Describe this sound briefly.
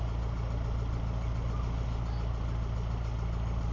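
Audi TT RS's turbocharged 2.5-litre inline five-cylinder engine idling steadily through its twin exhausts, with no revving.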